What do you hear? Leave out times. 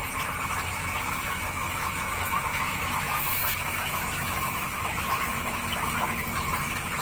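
Steady, even running or bubbling water noise.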